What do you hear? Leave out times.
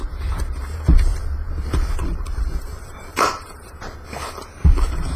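Cardboard box being handled and pried open by hand: a few dull thumps and knocks.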